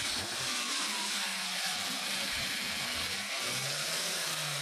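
Car engine running at steady revs over a broad rush of noise, its note dropping lower about three and a half seconds in.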